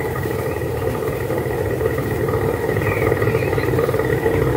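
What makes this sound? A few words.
paramotor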